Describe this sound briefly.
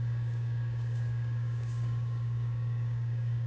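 A steady low hum with no change in pitch or level.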